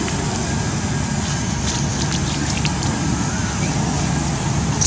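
Steady low outdoor background rumble, with a few short high chirps near the end.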